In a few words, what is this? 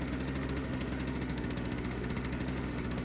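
brushcutter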